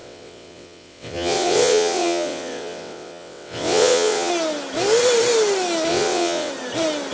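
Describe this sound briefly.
Perysmith handheld vacuum cleaner's motor stuttering on and off as its broken on/off push button is pressed. It whirs up and winds down again and again in short bursts.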